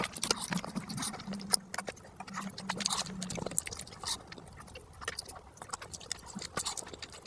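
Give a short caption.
Close-miked ASMR eating: wet chewing, mouth clicks and smacks as fish biryani and fried fish are eaten by hand, in a dense, irregular run.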